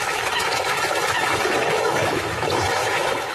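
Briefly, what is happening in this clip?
Water splashing and rushing as ducks dash and chase across the surface.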